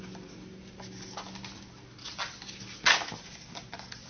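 Paper pages of a ring-bound planner being handled and turned: soft rustles and small clicks, with a louder crisp rustle about three seconds in, over a steady low hum.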